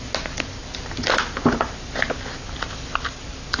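Resealable foil pouch being pulled open at its zip top, giving a scatter of faint crinkles and clicks.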